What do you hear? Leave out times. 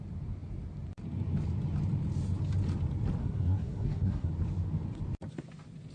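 Car driving slowly, heard from inside the cabin.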